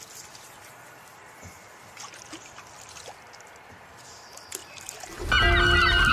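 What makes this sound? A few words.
bird flock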